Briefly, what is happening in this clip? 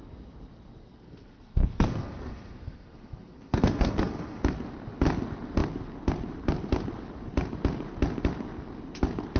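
Fireworks display.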